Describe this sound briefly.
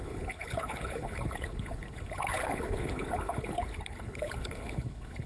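Muffled water noise heard underwater as a snorkeller swims.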